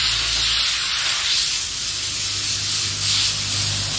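Airbrush spraying paint: a steady high hiss of air, with a faint low hum underneath.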